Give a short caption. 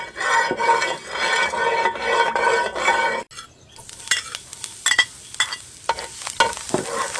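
A metal spatula scrapes around a nonstick frying pan of hot oil.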